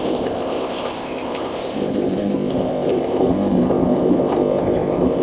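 Steady rushing of water flowing in a small drainage channel, getting a little louder about one and a half seconds in.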